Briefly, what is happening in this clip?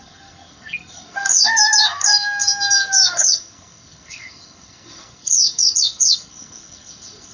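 White-eye (pleci) singing.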